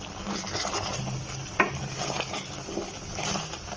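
Sugar syrup with wood apple pieces bubbling and sizzling in a metal saucepan as it cooks down and thickens, with a spatula stirring and scraping the pan; a sharp tick about one and a half seconds in.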